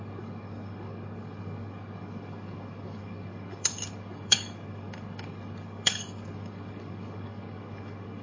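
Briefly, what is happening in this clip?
Metal spoon clinking and scraping against a ceramic plate while scooping rice, in about eight scattered sharp clinks. A steady low hum runs underneath.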